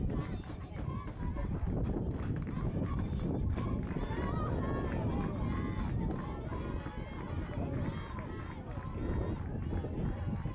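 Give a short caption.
People talking nearby, indistinctly, over a heavy fluctuating low rumble.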